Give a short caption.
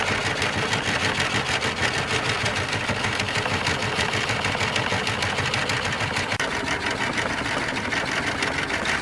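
A large woodworking machine running steadily, with a rapid pulsing rattle that holds for the whole stretch.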